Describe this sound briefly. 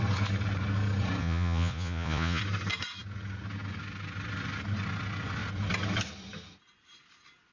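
A power tool runs in two long spells.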